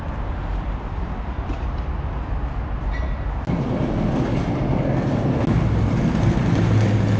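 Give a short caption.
Wheeled suitcases rolling over a concrete underpass floor.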